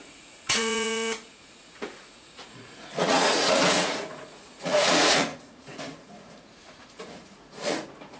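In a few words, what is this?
welder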